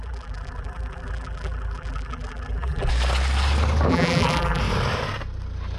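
Volvo car engine idling, then revving up for about two and a half seconds as the car pulls forward, with a rush of tyre noise on the dirt, before settling back to idle.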